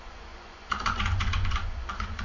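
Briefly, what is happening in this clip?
Computer keyboard typing.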